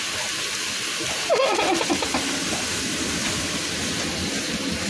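Fried dumplings cooking in a pan of hot oil, a steady sizzle. About one and a half seconds in, a short voice-like call rises over it.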